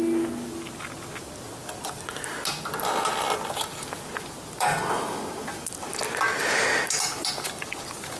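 Scattered light metal clicks and ticks of needle-nose pliers on a parking brake shoe hold-down spring and pin being fitted on a drum-in-hat parking brake. The loudest click comes about four and a half seconds in, with a quick run of clicks near the end.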